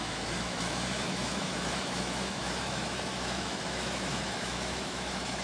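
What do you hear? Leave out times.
Rushing river water mixed with engine noise as a crawler tractor tows a truck through the current.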